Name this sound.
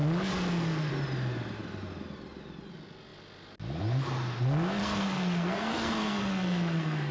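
car engine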